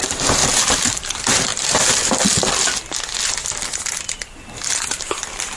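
Clear plastic packaging crinkling and crackling as wrapped chrome car-trim pieces are handled in a cardboard box, in irregular sharp snaps. It goes quieter a little past the middle and picks up again near the end.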